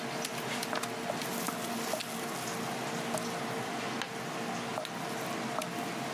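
Thick, sticky purple ube rice mixture sliding out of a stainless steel pot onto banana leaves with a soft squish. Over it runs a steady hum of kitchen equipment, with scattered light clicks.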